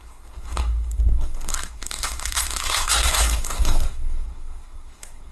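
Foil wrapper of a hockey trading-card pack being torn open and crinkled by hand, a dense crackle lasting about two seconds near the middle.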